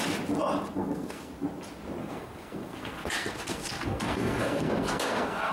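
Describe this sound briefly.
Indistinct voices talking in an indoor cricket net hall, with several sharp knocks and thuds among them.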